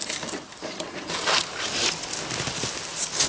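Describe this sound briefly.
Close rustling, crackling and crunching of snow, twigs and clothing while someone handles brush and moves around in the snow.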